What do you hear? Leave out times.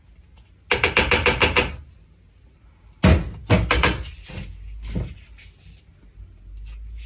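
A small metal mesh strainer being tapped and knocked against the rim of a plastic pitcher.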